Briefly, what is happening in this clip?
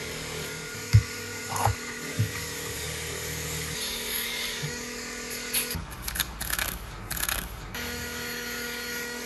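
A small electric motor hums steadily, with a few light knocks from handling.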